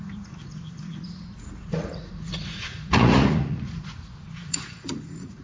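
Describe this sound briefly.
Metal clinks and clicks of hand tools and small parts being handled on a baler knotter.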